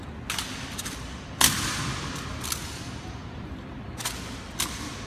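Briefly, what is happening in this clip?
Honor guard rifle drill with M1 Garand rifles.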